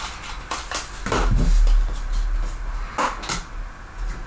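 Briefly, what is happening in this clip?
Baseball trading cards being handled and set down on a tabletop: soft slides and rustles with a few light taps.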